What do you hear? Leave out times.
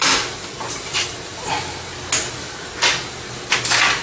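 SATA cables and their plastic connectors handled and routed inside a PC case: irregular clicks, taps and rustles.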